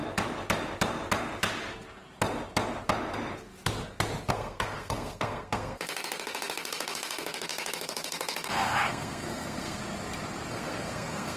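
Metal meat mallet pounding chicken fillets through plastic wrap on a wooden cutting board: two runs of sharp blows about three a second, then a fast, even rattle of quick taps for a couple of seconds. After that the blows stop and only a softer steady sound remains as a knife slices the flattened fillets.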